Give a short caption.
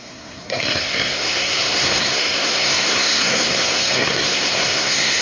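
Electric hand mixer running, its beaters whisking eggs in a plastic bowl until frothy.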